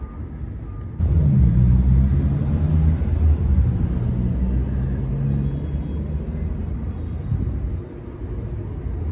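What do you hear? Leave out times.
Street traffic.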